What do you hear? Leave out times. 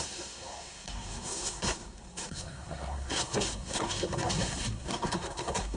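Cardboard boxes and cartons being handled and shifted in a cluttered pile: a series of irregular sharp knocks and clatters.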